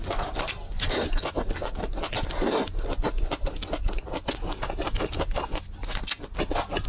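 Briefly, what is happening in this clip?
Close-miked eating sounds.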